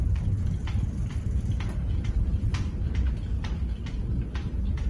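Bicycle ridden along a smooth concrete floor: a sharp tick about once a second over a low rumble.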